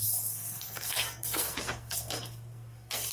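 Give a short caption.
Paper notebook pages being handled and turned: a series of short rustles and crinkles of paper.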